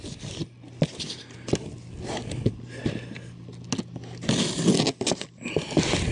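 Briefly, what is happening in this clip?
Folding knife slitting the packing tape on a cardboard box: irregular scraping and crackling, with sharp clicks of the blade and cardboard.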